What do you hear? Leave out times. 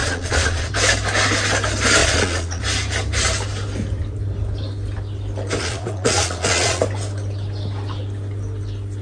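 Two young Kangal dogs eating from food bowls.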